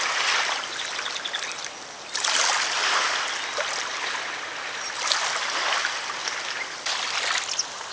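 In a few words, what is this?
wading footsteps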